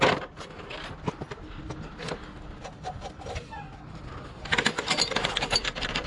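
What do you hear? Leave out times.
A fiberglass extension ladder being handled on a work truck's metal ladder rack.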